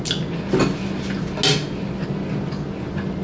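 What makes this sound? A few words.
utensils on bowl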